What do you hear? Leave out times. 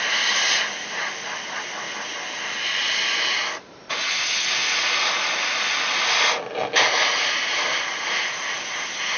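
An airbrush spraying dark green paint, hissing in stretches with several short breaks as the trigger is let go and pressed again.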